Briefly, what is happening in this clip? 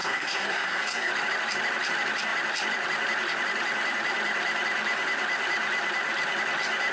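High-speed 3D printer running a print.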